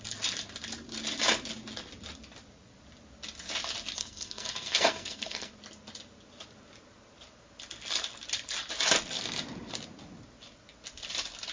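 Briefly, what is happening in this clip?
Baseball card packs being opened and cards handled.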